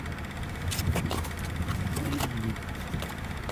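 A vehicle's engine idling steadily, heard from inside the cab, with a few light clicks and knocks about a second in and again after two seconds.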